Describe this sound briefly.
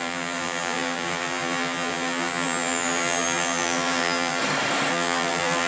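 Colchester Master 2500 lathe running with its chuck spinning while a parting tool cuts a thin spacer ring off a tube: a steady machine hum with a hiss of cutting.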